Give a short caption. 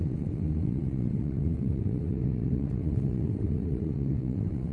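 Steady low rumble of jet engines and airflow heard inside the cabin of an Airbus A320-family airliner descending on approach.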